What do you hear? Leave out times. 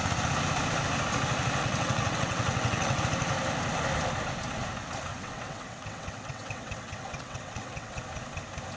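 The single-cylinder diesel engine of a Quick G2000 hand tractor runs steadily and loudly while it drives a rice-reaper attachment.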